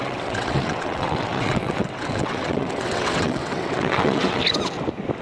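Wind buffeting the microphone with a steady wash of sea water around a small open boat.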